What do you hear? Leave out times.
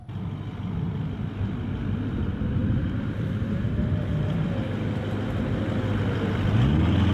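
Toyota LandCruiser 200 series 4.5-litre twin-turbo V8 diesel driving under load through soft sand dunes.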